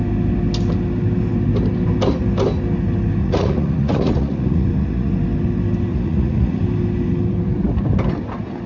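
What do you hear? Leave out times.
JCB 4CX backhoe loader's diesel engine running steadily under load while its hydraulics swing and tip the backhoe bucket. The engine note dips briefly a few times, and sharp clanks come now and then.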